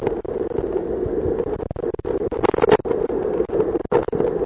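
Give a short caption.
Rushing river rapids heard through a submerged camera: a steady, muffled, dull rush of water, dotted with frequent sharp clicks and knocks.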